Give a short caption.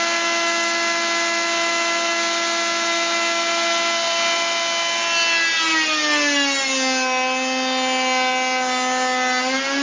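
Router in a router table switched on and spinning up to a steady high whine.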